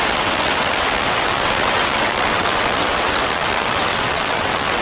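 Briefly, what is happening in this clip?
Steady, quiet wind noise outdoors.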